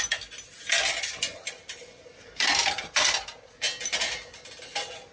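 A screwdriver jabbing and prying at the perforated end plate of a copper-aluminium radiator held in a vise, making a run of metal clinks and scrapes. The sharpest knocks come about a second in and again after three seconds.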